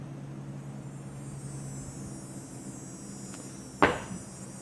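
A steady low hum runs throughout, with one sharp knock, as of something set down on a hard bench, about four seconds in.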